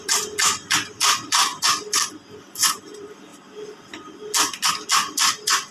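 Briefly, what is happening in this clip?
Kitchen knife chopping green chillies on a cutting board.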